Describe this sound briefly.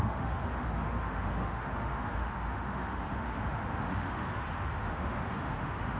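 Steady outdoor noise.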